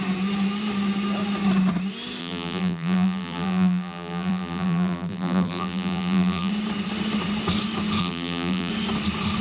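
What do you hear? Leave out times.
Vintage Vitamix 3600/4000 stainless-steel blender running on high speed, liquefying a thick smoothie.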